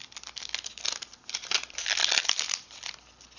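Foil Pokémon booster pack wrapper crinkling and crackling as it is handled and torn open, with a longer, louder rip about halfway through.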